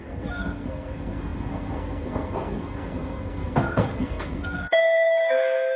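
Inside an MRT train carriage running between stations: steady rail running noise. About four and a half seconds in it cuts to a two-note descending chime, the signal tone that comes before an onboard announcement.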